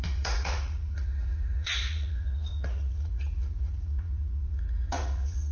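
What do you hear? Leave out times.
A few sharp clicks and taps from handling a tube of acrylic paint and its cap while white paint is squeezed onto a wooden board.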